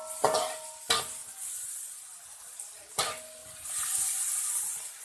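Shallots and tomato sizzling in hot oil in a metal wok while a metal spatula stirs them, knocking against the pan about four times, the first knocks leaving a brief metallic ring.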